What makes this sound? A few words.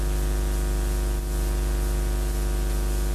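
mains hum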